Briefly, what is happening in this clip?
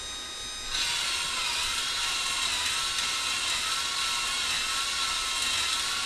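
Cordless drill spinning a 320-grit silicon carbide flex ball hone in a Honda GL650 engine's cylinder bore, honing a fresh surface for new piston rings. The drill's whine rises and falls in pitch a few times.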